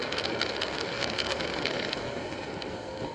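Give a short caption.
Buell 1125R's V-twin engine running under way, with heavy wind and road noise on a bike-mounted camera.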